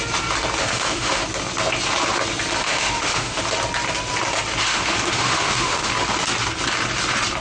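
Dry rice grains pouring from a plastic bag into a pot of boiling water: a dense, irregular run of small clicks and patter.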